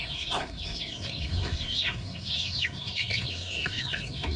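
A brood of chicks peeping without pause while they feed, many short, high, falling cheeps overlapping one another.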